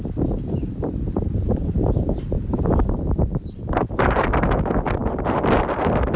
Soundscapes > Nature
Wind sound pp42018scn09
This was recorded outside.
Sounds, Day, Windy, Natural, Nature, Relax